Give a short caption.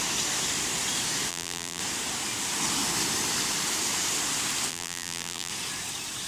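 Small sea waves washing and breaking, with wind on the microphone.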